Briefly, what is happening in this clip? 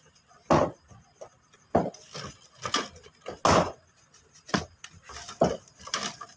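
Irregular sharp knocks and clacks, well over a dozen, from hard cricket balls being bowled, struck and handled in wheelchair cricket practice on concrete.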